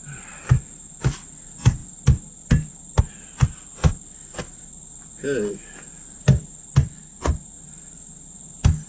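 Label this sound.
hammer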